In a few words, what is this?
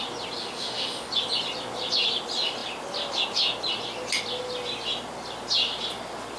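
bird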